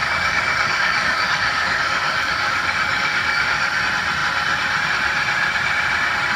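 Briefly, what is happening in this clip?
Model Rio Grande SD40T-2 diesel locomotives running steadily with their freight train along the layout track: a continuous, even mechanical running sound.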